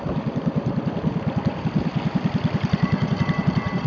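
Motorboat engine running at a low, steady speed, a rapid even chugging beat, with a brief break near the end.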